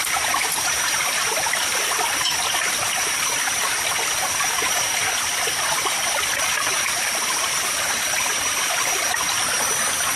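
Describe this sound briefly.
Steady hissing wash like a running stream, with two thin high steady tones over it. About a dozen small sharp clicks scattered throughout, as wet raw squid are handled in a bamboo basket.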